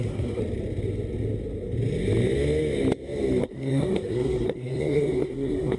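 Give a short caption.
Motorcycle engine running at low speed in traffic, with wind noise.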